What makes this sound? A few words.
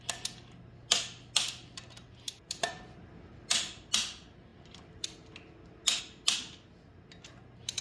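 torque wrench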